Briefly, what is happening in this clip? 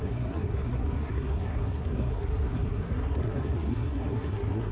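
Bombardier Innovia APM 100 rubber-tyred people mover heard from on board while running along its concrete guideway.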